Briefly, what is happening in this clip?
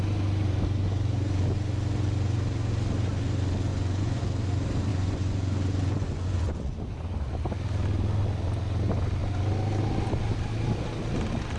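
Motorcycle engine running at low speed, a steady low hum mixed with wind noise on the camera microphone.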